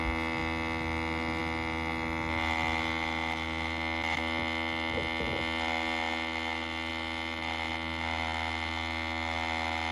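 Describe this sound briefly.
TIG welding arc from a TIG-200ADP AC/DC inverter welder, set to square-wave AC in 4T mode with no pulse, burning on a metal plate.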